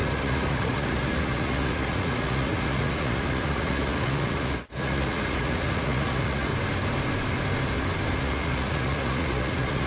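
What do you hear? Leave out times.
Cockpit noise of a Cessna Citation M2 twin-turbofan jet on final approach: a steady rush of engine and airflow with a faint steady whine.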